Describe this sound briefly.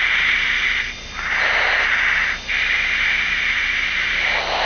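Steady hiss and hum in the cockpit of a taxiing F-15.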